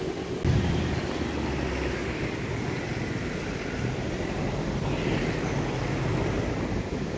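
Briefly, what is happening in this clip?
Diesel locomotive running slowly past with a train of flat wagons.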